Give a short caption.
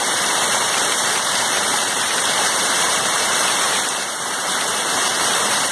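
Heavy rain pouring down steadily on forest trees and a dirt road, an even, unbroken hiss of downpour.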